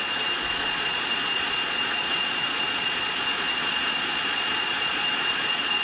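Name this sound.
hair dryer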